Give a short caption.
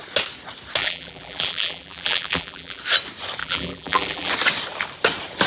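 A run of sharp, irregular snaps and cracks of dry twigs and plant stems breaking, about nine in all, over faint rustling.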